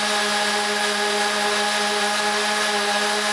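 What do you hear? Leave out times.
Lawn mower engine running steadily, sped up fourfold into a high-pitched drone over a hissing wash.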